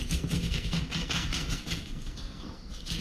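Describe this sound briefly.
Knife cutting through a small whole nannygai snapper to butterfly it: irregular crackling clicks and scrapes as the blade works through skin, scales and flesh, with wet handling of the fish on the board.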